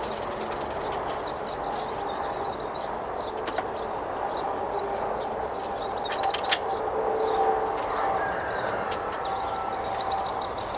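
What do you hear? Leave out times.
Steady high trilling of insects, with scattered sharp metal clinks and taps as galvanized sheet-steel nest-box panels are handled and fitted together.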